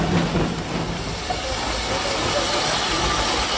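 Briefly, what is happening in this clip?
Steam locomotive under way at low speed: a steady hiss of steam with the clatter of wheels on the rails.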